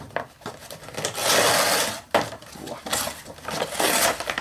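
Cardboard insert being worked off a clear plastic blister tray: card scraping and rustling against the plastic, with small clicks and knocks and a longer scrape about one and a half seconds in.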